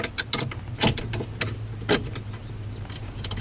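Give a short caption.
Scattered light metallic clicks and ticks of hand tools, a screwdriver and a wrench, as a small screw is turned and fitted.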